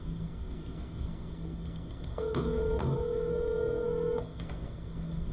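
Smartphone ringback tone on speaker as a call is placed: one steady ring lasting about two seconds, starting a little before halfway, with two light taps near its start.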